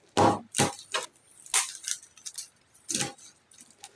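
Plastic rings of a folding scarf ring hanger clicking and clacking against each other as the panel is folded up by hand. There are several separate sharp clicks, the loudest about half a second in.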